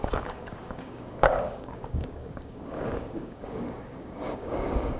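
Handling noises at a wooden pulpit: a few clicks as a plastic water bottle is capped, one sharp knock as it is set down on the pulpit, then paper rustling as Bible pages are turned.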